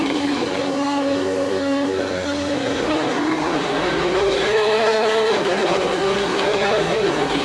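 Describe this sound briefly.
Honda CBR1000RR's inline-four engine running hard onboard, with wind rush.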